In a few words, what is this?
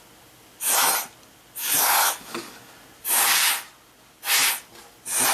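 blowing through straw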